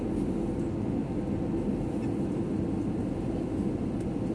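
Airbus A320 cabin noise in flight after takeoff: a steady low rumble of the engines and rushing air, heard from inside the cabin at a seat over the wing.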